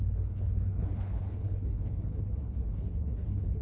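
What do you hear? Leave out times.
Steady low engine and road rumble inside a vehicle cruising on a highway.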